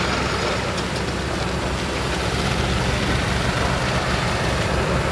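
Caterpillar hydraulic excavator's diesel engine running steadily under load as it hoists a pickup truck out of the river on a cable, growing a little louder about halfway through.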